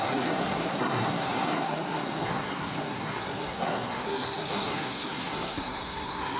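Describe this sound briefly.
R68A subway train rolling into the station and slowing to a stop: a steady rumble of wheels and motors.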